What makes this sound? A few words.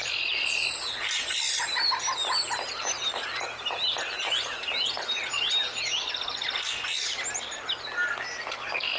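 birds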